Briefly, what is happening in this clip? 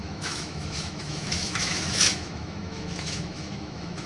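Maize cobs being handled in a kitchen: scattered short rustles and scrapes.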